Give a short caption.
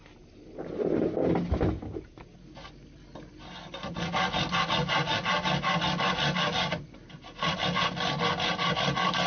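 Hand saw cutting through wood in quick, steady back-and-forth strokes.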